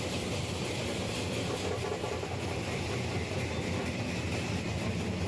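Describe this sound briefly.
An engine running steadily with a low hum, over a wash of noise.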